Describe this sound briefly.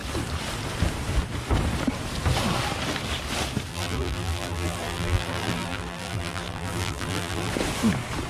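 Plastic wrap and bubble wrap crinkling and cardboard rustling as gloved hands rummage through a gaming-chair box, over a steady low rumble of wind on the microphone.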